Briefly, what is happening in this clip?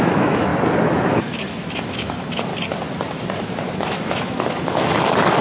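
Crowd applauding.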